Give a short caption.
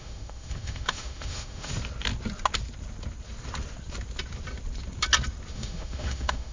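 Scattered light clicks and rustles of a wiring harness and plastic connectors being handled and tucked into place, over a low steady hum.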